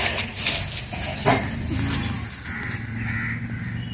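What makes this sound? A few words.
crow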